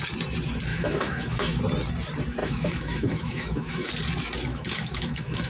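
Trading cards being slid and flicked one behind another in the hands: soft papery rustling with scattered light clicks.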